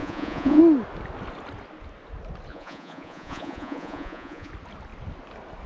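Shallow seawater sloshing and splashing around a swimming dog, with wind on the microphone. About half a second in, one short vocal sound rises and falls in pitch, louder than the water.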